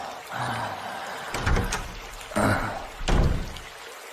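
A few short knocks and dull thuds, about four in the middle of the clip, over faint breathy noise at the start.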